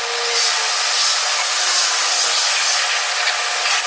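Steady hiss with a few faint light ticks near the end.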